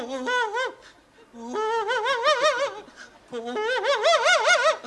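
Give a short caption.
A man's voice imitating an animal call into a hand-held microphone: three long warbling bouts, each wobbling rapidly up and down in pitch.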